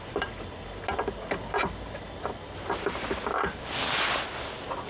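Irregular metal clicks and knocks of a brake master cylinder being set onto the brake booster and its mounting bolts started by hand. A brief rustling hiss comes about four seconds in.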